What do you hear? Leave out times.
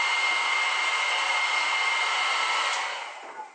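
Handheld hair dryer blowing on hair: a loud, steady rush of air with a thin high whine.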